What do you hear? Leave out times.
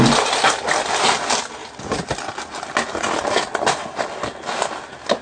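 Foil trading-card pack wrappers crinkling and tearing, with cards rustling and clicking as they are handled.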